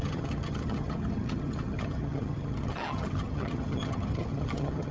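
Boat engine running steadily, heard from inside the wheelhouse, with scattered clicks and a louder knock about three seconds in.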